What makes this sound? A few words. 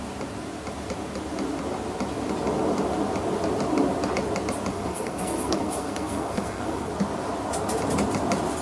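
stylus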